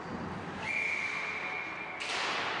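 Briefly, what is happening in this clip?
Ice hockey game sounds in a rink: a steady wash of skates and play noise with occasional thuds.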